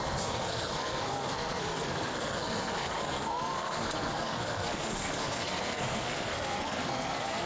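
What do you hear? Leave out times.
Steady roar of a debris-laden floodwater surge sweeping buildings away: rushing water with timber and roofing grinding and cracking as houses are pushed along.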